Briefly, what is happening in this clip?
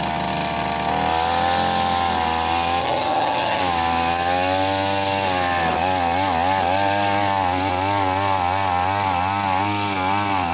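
Backpack brush cutter with a nylon-line head running at high speed while cutting grass.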